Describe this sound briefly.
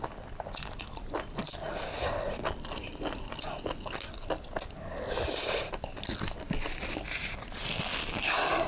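Close-miked chewing of a handful of rice and buffalo meat curry, with wet mouth clicks and crunches, and a few louder breaths.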